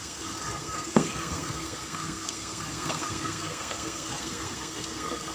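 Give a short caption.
Spiced onion-tomato masala frying in a pan with a steady sizzle as raw chicken pieces are dropped in by hand.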